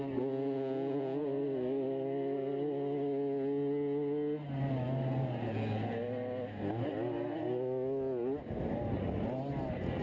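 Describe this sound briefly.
50 cc two-stroke moped engine running hard under race load, its pitch wavering as the revs change. The engine note drops and picks up again several times.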